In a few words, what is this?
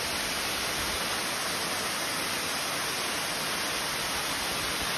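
waterfall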